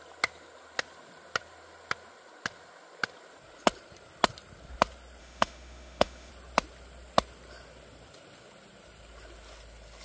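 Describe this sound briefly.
A hand tool striking bamboo in a steady rhythm.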